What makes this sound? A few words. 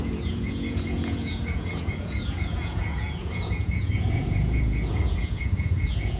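bird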